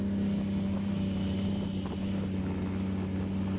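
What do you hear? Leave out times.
Snowmobile engine running at a steady, unchanging pitch while riding, heard from the rider's seat.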